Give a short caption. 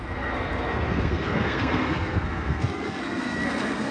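Airbus A321-211 jet airliner on landing approach.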